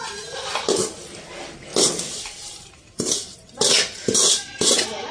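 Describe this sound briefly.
A metal spoon knocking and scraping against a metal pot and a steel plate as thick, hot coconut burfi mixture is scraped out of the pot.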